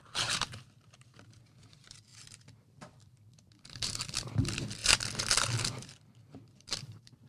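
Foil trading-card pack wrapper being torn open and crinkled as the cards are pulled out, in a few short bursts, the longest about halfway through.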